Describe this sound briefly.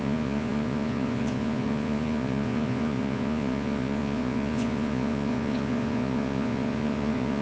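A steady, unchanging drone made of several fixed tones, like an appliance or electrical hum.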